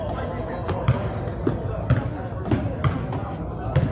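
Basketball being dribbled on a hardwood-style gym floor, about five sharp bounces at uneven spacing, ringing in the large hall.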